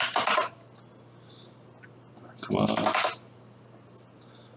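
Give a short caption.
Typing on a computer keyboard.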